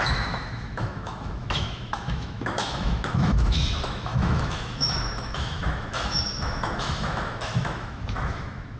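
Table tennis balls clicking against bats and tables, irregular sharp ticks with short high pings, from the match and neighbouring tables. Two heavier thumps come around three and a half and four and a half seconds in.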